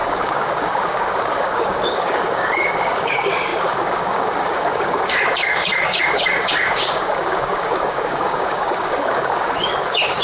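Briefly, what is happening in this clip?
Steady rush of flowing water with scattered bird chirps.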